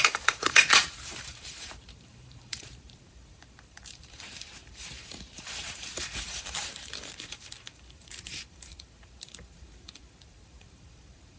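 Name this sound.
food can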